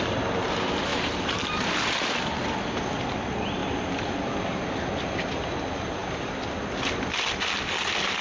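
Steady rushing outdoor noise, like wind or moving water, with two short louder bursts of rustling, about two seconds in and near the end.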